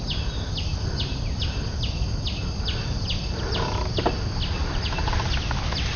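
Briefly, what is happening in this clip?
Outdoor wildlife ambience.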